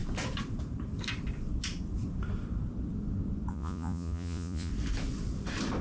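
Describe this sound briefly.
Scattered light clicks and knocks from handling work, over a low steady background hum.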